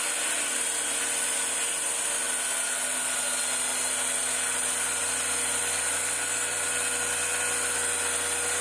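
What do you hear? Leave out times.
DeWalt handheld circular saw with an MDF blade running at full speed and cutting through an MDF sheet along a clamped aluminium guide, a steady high motor whine over the cutting noise.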